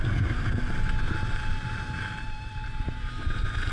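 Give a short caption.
Wind rushing over a GoPro Hero3 camera's microphone, a steady low rumble, with skis hissing over the snow on a downhill run.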